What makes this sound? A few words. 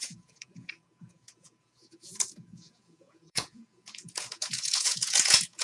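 card pack wrapper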